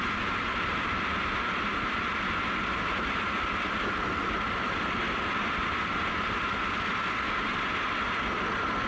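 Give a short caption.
Honda CRF250L's single-cylinder four-stroke engine running at a steady cruising speed, mixed with steady wind and road noise and a constant high hum.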